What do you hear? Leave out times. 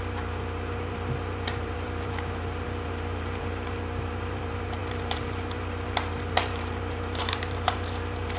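Wrapping paper being peeled and crinkled slowly off a wrapped present.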